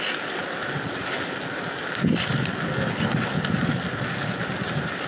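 Bicycle riding heard from a handheld phone: a steady hiss with wind buffeting the microphone, and one sharp thump about two seconds in followed by a couple of seconds of low rumbling.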